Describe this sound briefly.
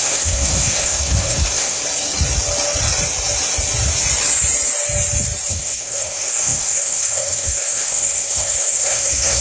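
CNC router spindle running at speed with its bit milling a plastic sheet: a steady high hiss and whine of cutting.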